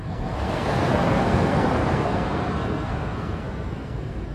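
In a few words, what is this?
wind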